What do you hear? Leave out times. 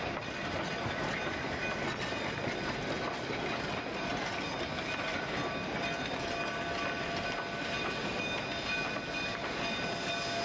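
Narrow-gauge steam train rolling slowly past: freight cars rumbling and clattering on the rails, with several steady squealing tones. There are two short bursts of steam hiss.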